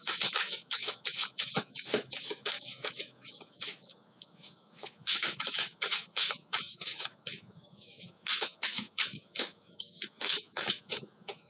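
A deck of tarot cards being shuffled by hand: faint, quick runs of card flicks and rustles, coming in several bursts with short pauses between.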